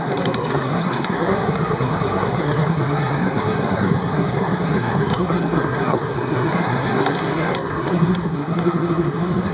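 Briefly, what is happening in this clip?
Motorcycle engine running under way.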